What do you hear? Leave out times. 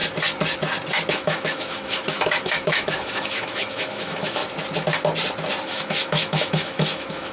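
A leather sheet and card boards being handled and laid on a cutting mat: a dense run of rustles and light taps.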